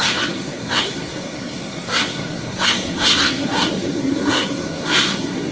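White-throated magpie-jay calling: a series of about ten short, downward-slurred, mewing calls, some in quick pairs.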